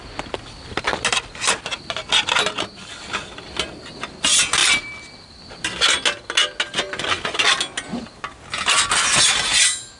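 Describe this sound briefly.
Thin metal plates of a Fire-Maple folding wood-burning camp stove clinking and scraping as they are handled and fitted together, with a wire grill grate rattling against them. Irregular sharp clinks and scrapes.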